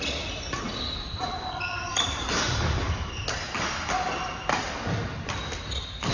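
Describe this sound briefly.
Badminton play in a large, echoing gymnasium: sharp racket strikes on shuttlecocks and thuds of feet landing on the wooden floor, many times over.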